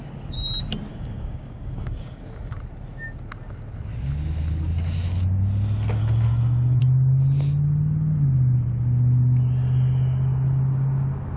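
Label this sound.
car engine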